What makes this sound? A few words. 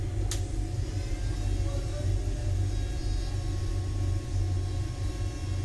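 machine hum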